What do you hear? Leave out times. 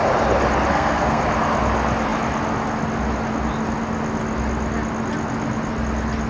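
Road traffic noise.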